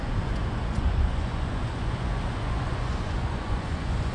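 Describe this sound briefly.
Wind buffeting the microphone with a low rumble over a steady wash of distant city traffic.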